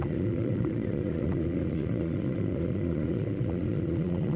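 Motorcycle running steadily at road speed, a constant low rumble of engine and road noise.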